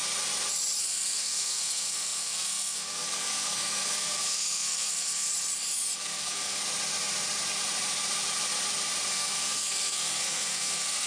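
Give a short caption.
Belt grinder running steadily while a steel knife blade is ground against the abrasive belt on its contact wheel, a constant motor hum under a grinding hiss.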